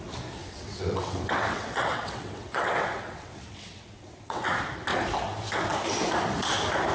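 Table tennis ball being played in a doubles rally: sharp clicks of the celluloid ball striking bats and the table. A few clicks come first, then a short lull, then a steady exchange from about four seconds in, about two clicks a second.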